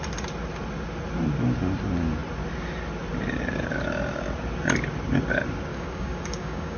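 Computer mouse buttons clicking: a quick pair of clicks at the start, then several more single clicks from about four and a half seconds in, with a faint low mumbling voice between them.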